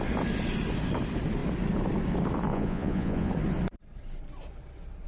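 Mahindra Bolero driving at speed, heard from inside the cabin: loud, even engine, tyre and wind noise. About three and a half seconds in it cuts off sharply and is replaced by a quieter, steady engine sound.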